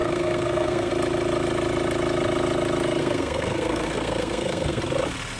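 Mahindra XUV500 engine running with the AC on, its accessory belt drive making a steady whine over the engine sound: the noise the mechanic traces mainly to a faulty belt tensioner. The whine drops away about three seconds in and the rest fades near the end.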